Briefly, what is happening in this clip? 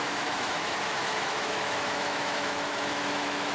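Aircraft ground support cart running with a steady mechanical drone and hum.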